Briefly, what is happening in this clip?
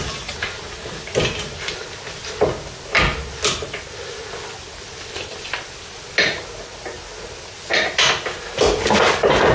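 Irregular metallic clinks and knocks of a VW T25/T3 front brake caliper being worked back over the brake disc by hand.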